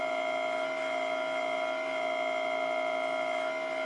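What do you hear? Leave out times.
Hydraulic pump of an RC Volvo EC480D excavator whining steadily as the grapple boom works.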